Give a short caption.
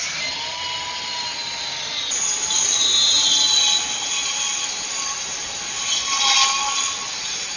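Handheld angle grinder with a cut-off disc cutting through a 3/4-inch grade 304 stainless steel rod held in a bench vise: a steady high-pitched grinding hiss, swelling louder a few times.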